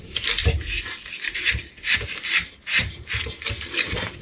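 Light, irregular clicks, taps and rubbing from hand-handling a clutch alignment tool: its plastic knob is being turned while the tool knocks against the clutch disc and pressure plate.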